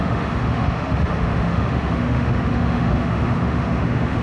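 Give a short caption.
Low, steady engine rumble of a passing container ship heard across the water.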